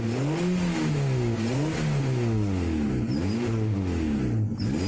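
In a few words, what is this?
car engine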